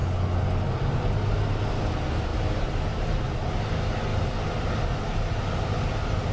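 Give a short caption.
Converted school bus's engine running under steady load with tyre and road noise, heard from the driver's seat while driving through a road tunnel.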